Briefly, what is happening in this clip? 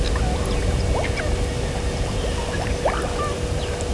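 Outdoor bush ambience: a low wind rumble on the microphone with a faint steady hum, and scattered short bird chirps and whistles throughout.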